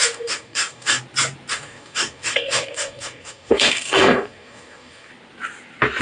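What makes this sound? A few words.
craft knife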